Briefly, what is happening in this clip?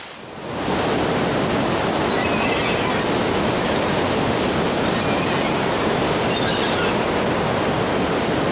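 Falling water splashing steadily.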